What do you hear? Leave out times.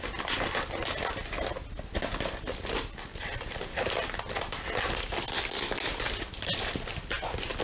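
A taped cardboard parcel being cut open with a knife: plastic wrap crinkling, packing tape tearing and the blade scraping on cardboard. It comes as irregular rustles and crackles, with a few louder rips.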